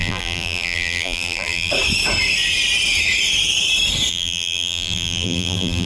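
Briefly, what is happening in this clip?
Double-decker passenger coaches rolling slowly past on a curve, their wheels squealing against the rails with a wavering high-pitched squeal over a low rumble.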